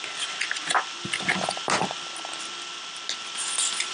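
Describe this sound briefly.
Handling noises from a picture book being handled.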